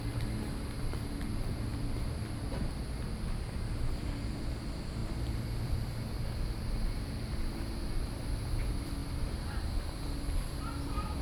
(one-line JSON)
{"title": "Taomi Ln., Puli Township, Nantou County - Walking in a small village", "date": "2015-09-03 07:41:00", "description": "Walking in a small village, Traffic Sound", "latitude": "23.94", "longitude": "120.93", "altitude": "482", "timezone": "Asia/Taipei"}